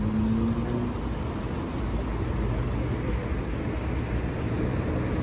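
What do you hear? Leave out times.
A car driving: steady low engine and road rumble.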